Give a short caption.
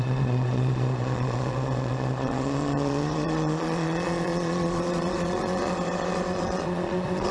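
Onboard sound of a Formula Vee race car's air-cooled Volkswagen 1600 flat-four engine pulling hard under racing load.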